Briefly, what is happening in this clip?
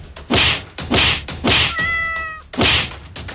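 A wooden stick whacking down repeatedly, about six blows.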